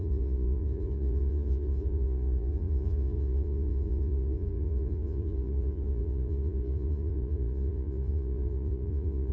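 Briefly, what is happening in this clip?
Cabin noise of a Boeing 737 airliner taxiing: the jet engines running at low thrust as a steady low rumble with a constant humming tone over it, heard from inside the cabin.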